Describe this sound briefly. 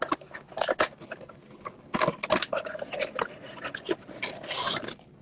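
Cardboard booster box and its clear plastic insert being torn and pulled open by hand.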